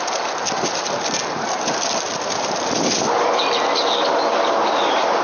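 Outdoor park ambience with small birds calling. A steady background of outdoor noise carries scattered high chirps, and a short high call repeats several times in the last two seconds.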